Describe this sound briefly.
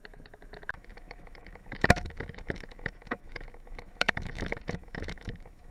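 Mountain bike rattling and clattering as it rides down a loose, rocky trail, picked up by a helmet-mounted camera: a rapid run of knocks and rattles, busiest in two stretches.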